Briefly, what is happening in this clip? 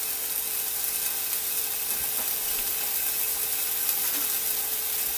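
Salmon fillets frying flesh side down in hot oil in a nonstick skillet: a steady sizzle with fine, fast crackling.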